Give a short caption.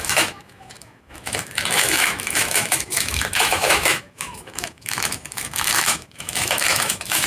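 Clear sticky tape being pulled off the roll and torn into pieces, with crinkling of tape and cardstock.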